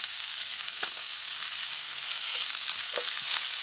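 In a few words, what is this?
frying food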